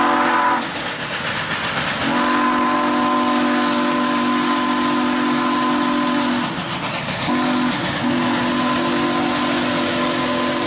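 Steam locomotive's chime whistle blowing several blasts over a steady loud hiss of steam. The blasts end long, short, long, the signal sounded for a road crossing.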